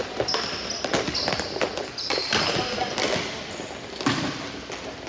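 Ball hockey play: sharp irregular clacks of sticks striking the ball and the playing surface, with a few brief high squeaks in the first couple of seconds.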